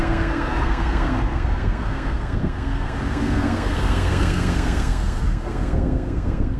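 Road traffic: cars passing along a multi-lane city boulevard, a steady wash of tyre and engine noise.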